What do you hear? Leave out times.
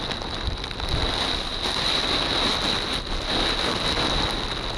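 Fabric of a deflated 12 m Gin Spirit foil kite rustling as it is folded and rolled up by hand, with wind noise on the microphone.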